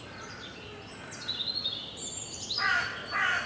Avenue Achille Reisdorff, Uccle, Belgique - finally peace 4